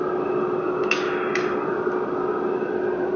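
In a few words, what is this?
fan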